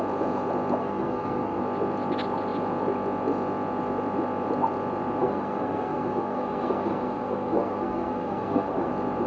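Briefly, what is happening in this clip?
Steady electrical hum made of several fixed tones, over a fine, even crackle, with a few faint ticks.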